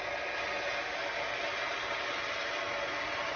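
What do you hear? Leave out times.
Gas torch flame hissing steadily under a belt buckle, heating it so the solder on the back of the custom crest flows and bonds it down.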